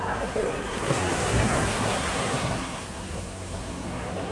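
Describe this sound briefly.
Small sea waves breaking and washing up onto a sandy beach at the water's edge.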